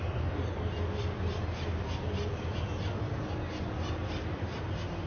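A dog barking faintly in a quick, even series, about five barks a second, over a steady low rumble.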